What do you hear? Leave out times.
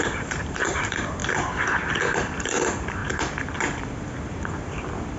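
Domestic cat eating dry kibble.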